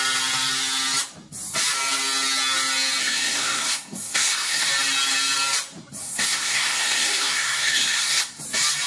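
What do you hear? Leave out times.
The marking pen on a CNC plasma cutting and marking machine hammering on the steel plate, a dense rapid buzzing rattle.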